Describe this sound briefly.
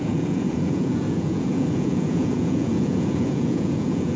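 Steady cabin noise of an Airbus A320-family airliner in flight, heard from inside the cabin at a window seat: a constant low rumble of the engines and airflow with a fainter hiss above it.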